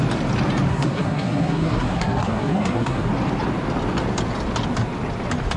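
Miniature railway riding cars rolling past on 7¼-inch gauge track: a steady rumble with many sharp wheel clicks on the rails, easing off near the end as the last car goes by.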